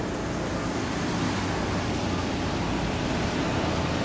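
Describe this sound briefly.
Kagoshima City Tram 7500-type low-floor tram standing at a stop with a steady hum.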